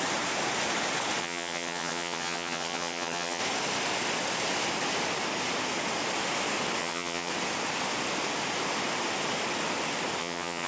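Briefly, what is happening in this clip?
Whitewater river rapids rushing steadily, a constant noise of churning water.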